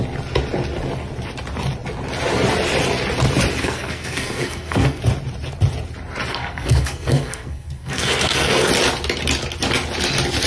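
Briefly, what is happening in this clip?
Soap suds foaming in a sink under a tap, with a steady hiss and many small crackles and pops.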